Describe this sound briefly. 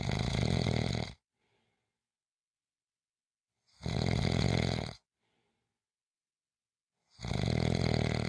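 A person snoring in a steady rhythm.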